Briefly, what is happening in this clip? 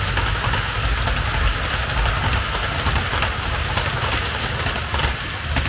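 Märklin H0 model trains running on the layout: a steady low rumble with fine, rapid clicking and rattling on the track.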